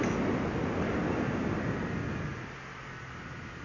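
Suzuki SFV650 Gladius V-twin motorcycle engine running under way, with wind and road noise; it gets clearly quieter about two and a half seconds in as the bike slows for a downhill switchback.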